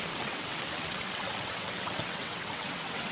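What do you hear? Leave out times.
Small rocky creek running over boulders in little cascades.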